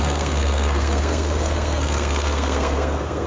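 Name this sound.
excavator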